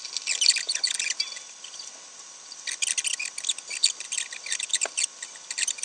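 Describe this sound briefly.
Sped-up handling noise of restringing a classical guitar: rapid high-pitched scratching, squeaking and clicking as nylon strings are threaded, pulled and wound on.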